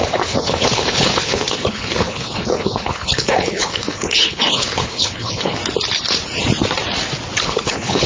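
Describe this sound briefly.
Large whole prawns being peeled by hand close to a clip-on microphone: a dense run of crackles and clicks as the shells crack and tear, mixed with wet biting and chewing as the prawns are eaten.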